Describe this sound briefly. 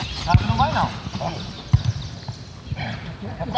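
A football being kicked around on a grass pitch: scattered dull thuds at irregular intervals.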